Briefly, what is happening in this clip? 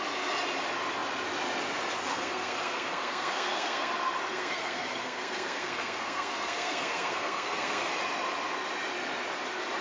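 Double-stack intermodal freight cars rolling past on steel rails: a steady loud rumble of wheels on track, with short high squeals now and then.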